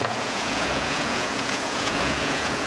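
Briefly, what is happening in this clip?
Vehicle engines running under a steady loud rushing noise.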